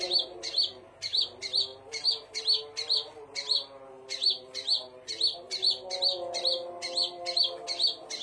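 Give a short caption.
Caged scarlet minivet (sepah raja) calling.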